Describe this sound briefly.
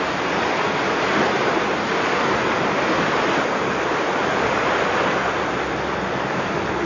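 Steady rush of wind and choppy sea water heard from a boat on open water, with gusts buffeting the microphone in irregular low rumbles.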